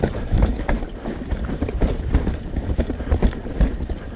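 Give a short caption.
Alloy Santa Cruz Bronson V3 mountain bike clattering over rocks and roots on a rough descent: tyres rumbling on dirt with a run of irregular knocks and rattles from the chain and frame.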